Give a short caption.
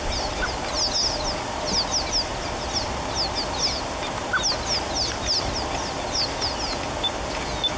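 Bush ambience of birds chirping: many short, high-pitched, falling chirps repeat all through. Low rumbles and thumps come and go beneath them.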